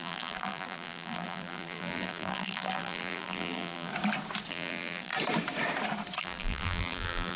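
Hand rummaging in a plastic bucket of live yabbies (freshwater crayfish), with water sloshing and scattered knocks and taps against the plastic. There is a louder stretch of handling noise near the end.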